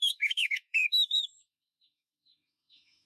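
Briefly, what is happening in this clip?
Oriental magpie-robin calling, given as a female's breeding-season call that draws a male.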